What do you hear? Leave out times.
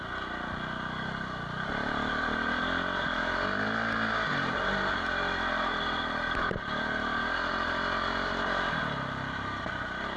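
Off-road motorcycle engine revving up and falling back repeatedly as the bike is ridden hard over a dirt track.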